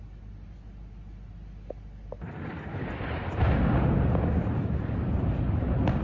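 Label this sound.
explosion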